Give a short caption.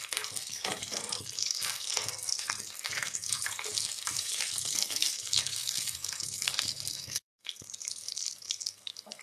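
Bread rolls deep-frying in hot oil: a steady sizzle with many small crackling pops.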